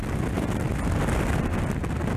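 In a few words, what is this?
motorcycle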